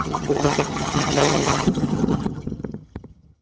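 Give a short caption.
Water sloshing and splashing in a bass boat's livewell as bass are grabbed by hand and lifted out, dripping, into a weigh bag.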